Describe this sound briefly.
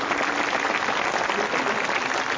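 Large audience applauding steadily: dense clapping from many hands.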